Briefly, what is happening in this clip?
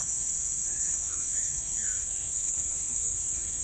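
Steady high-pitched drone of insects.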